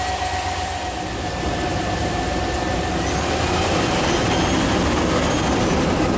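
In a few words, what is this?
truck engine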